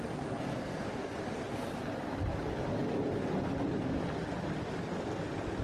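Wind buffeting the microphone: a steady rushing noise, with a soft low thump about two and a half seconds in.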